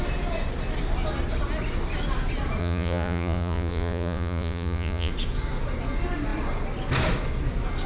Paiwan tribe, traffic sound, Birds sound